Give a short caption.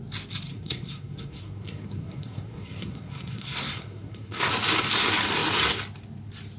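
Knife cutting a slab of homemade soap that is still slightly soft, on a plastic sheet.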